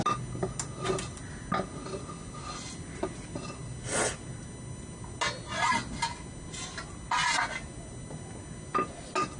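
Metal pot, bowls and plates clinking and knocking as rice is served out with a wooden spoon: irregular sharp clinks a second or two apart.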